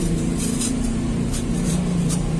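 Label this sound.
knife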